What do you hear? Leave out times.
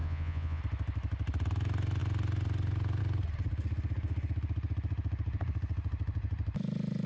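2020 CFMOTO CForce 450L ATV's single-cylinder engine running loud and steady.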